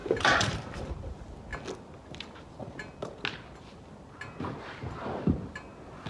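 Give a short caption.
Irregular metal clanks and clinks from a steel bale-carrier trailer's frame and fittings being handled as a round hay bale is loaded, with a few sharper, louder knocks scattered through.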